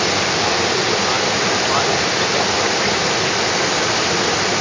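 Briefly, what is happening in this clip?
Small waterfall: water pouring steadily over a low rock ledge into a river pool, a continuous even rush.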